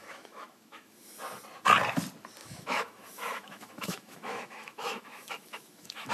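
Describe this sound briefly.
American Staffordshire terrier panting and growling in irregular bursts as it tugs on a rope toy, a play growl rather than aggression.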